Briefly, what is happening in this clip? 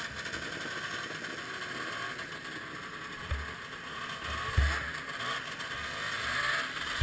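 Snowmobile engines running, a steady drone.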